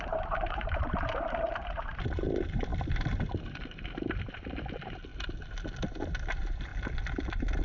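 Water gurgling and sloshing, with many small clicks and crackles throughout and a low thump near the end.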